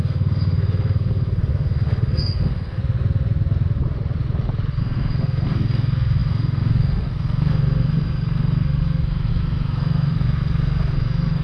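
Motorcycle engine running steadily at riding speed, a fast even pulsing low note that lifts slightly about eight seconds in.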